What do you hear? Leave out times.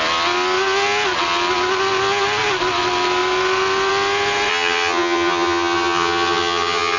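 A Formula 1000 race car's motorcycle-derived 1000 cc engine at racing revs, heard from onboard.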